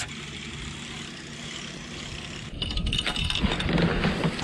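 Kayak on the water: a steady low hum, then from about three seconds in a run of knocks, clatter and water sounds as the angler handles gear and the kayak moves.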